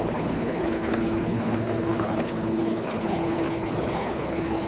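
Motor scooter engine running at a steady pitch while riding slowly through street traffic, with a few light clicks.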